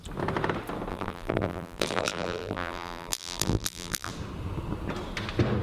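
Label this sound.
water tap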